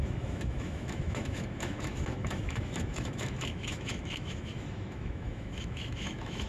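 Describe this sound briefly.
Hand pruning shears snipping through a plastic air-compressor line to cut out a chafed section: a scatter of small clicks and snips.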